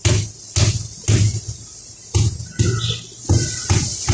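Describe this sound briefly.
A series of sharp knocks as a brick is tapped down into place in the soil to set garden edging.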